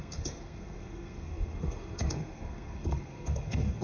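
Computer keyboard typing: irregular keystroke clicks in small clusters, each with a dull low knock, getting louder toward the end.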